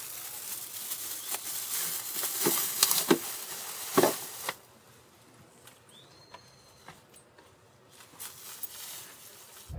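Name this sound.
van engine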